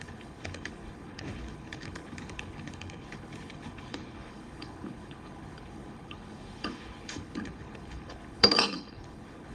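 Typing on a MacBook laptop keyboard: light, irregular key clicks, with one louder short knock about eight seconds in.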